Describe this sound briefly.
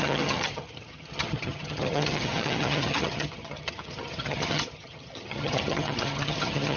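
Hail pelting down, hailstones striking a window and a wooden deck in a steady clatter of sharp clicks and knocks.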